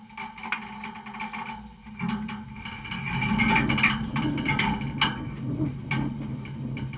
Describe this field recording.
aluminum column holding big concert cage's roof. contact microphone